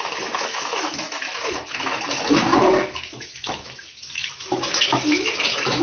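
Tap water running over a green papaya and splashing into a metal basin as the fruit is rubbed and washed by hand. The water noise eases off briefly a little past halfway, then comes back.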